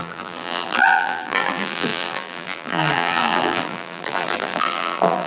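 Handling noise of a cast-iron tractor hydraulic valve and its plywood pads being repositioned and clamped in a bench vise: scattered clicks and knocks, a brief metallic ring about half a second in, and a scraping stretch about two and a half seconds in.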